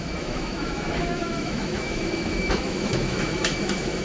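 Steady rumble and hum of a parked Airbus A320 heard at its boarding door from the jet bridge, with thin steady whining tones above it. A few sharp clicks and knocks come about three seconds in.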